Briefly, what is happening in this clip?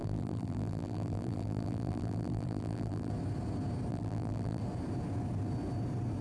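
Cabin sound of a BAe 146-family 'Jumbolino' climbing after takeoff: the steady, loud roar of its turbofan engines heard through the fuselage, with a deep drone underneath.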